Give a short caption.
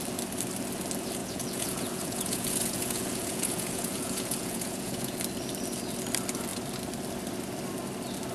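Pasta water being strained off through a camp pot's built-in strainer lid.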